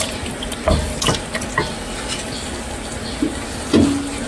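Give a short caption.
Pork being stirred with a silicone spatula in a pot on a gas burner, with irregular knocks and clacks of the spatula and pot, some leaving a brief ring from the pot, over the pork sautéing in oil.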